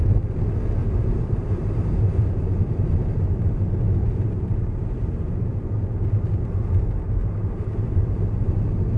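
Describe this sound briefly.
Car driving along at a steady pace: a low, even rumble of engine and tyres on the road, with no sharp sounds.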